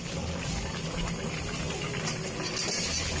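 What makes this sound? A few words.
stirring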